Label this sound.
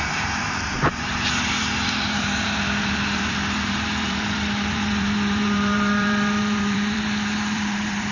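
combine harvester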